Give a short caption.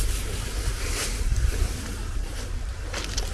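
Wind rumbling on the microphone, with a few faint scattered clicks.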